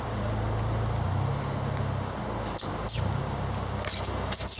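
German Shepherd puppy chewing a rope-and-ball toy: a few short, high squeaky clicks, two about halfway through and a quick cluster near the end, over a steady low hum.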